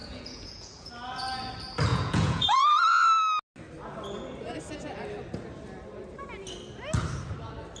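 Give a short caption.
Volleyball rally in an echoing gymnasium.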